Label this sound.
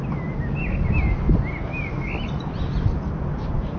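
bird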